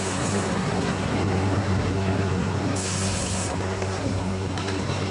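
Boat engine running steadily under wind and water noise on the hull, with a brief high hiss twice, near the start and about two and a half seconds in.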